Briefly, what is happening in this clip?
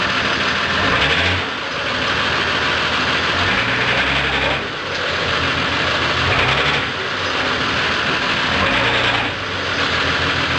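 Nissan Patrol diesel engine running with a terrible sound, revved up and down several times. The fault is a diesel fuel line connected to the wrong injector.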